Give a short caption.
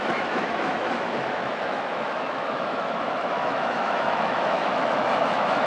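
A large stadium crowd making a steady, loud din.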